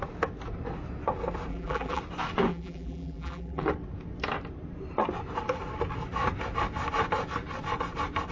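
Small brass hand plane shaving the edge of a thin wood strip: scattered short scraping strokes, then a steadier run of rapid strokes in the last three seconds or so.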